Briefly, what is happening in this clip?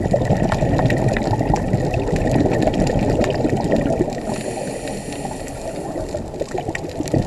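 Scuba diver breathing underwater through a regulator, heard muffled through the water.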